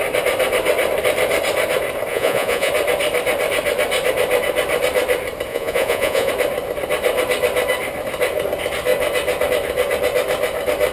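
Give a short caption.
Steady low static hiss with a fast, even flutter.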